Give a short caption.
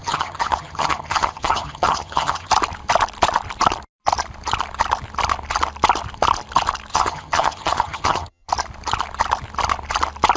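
Horse hoofbeats at a run.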